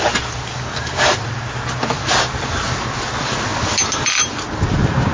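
Light handling knocks, then a quick cluster of sharp metallic clinks with a short ringing about three and a half seconds in: metal hand tools and parts clinking together in a car's engine bay.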